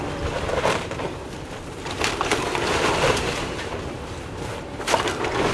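Excavator demolishing a wood-framed building: timber splintering and cracking, with irregular crashes of falling debris over a steady low rumble. The sharpest crack comes about five seconds in.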